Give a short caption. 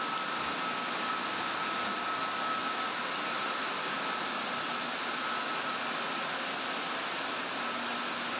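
Steam boiler room machinery running, a loud steady mechanical noise with a constant high whine through it.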